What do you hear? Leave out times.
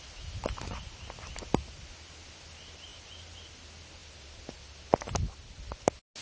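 Low rumble of wind and handling on a small camera microphone, with a few sharp clicks and knocks as the camera is moved about.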